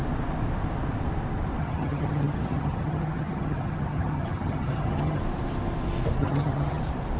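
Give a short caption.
The Silverado's 3.0 L Duramax inline-six turbo diesel, heard from inside the cab, accelerating from a stop.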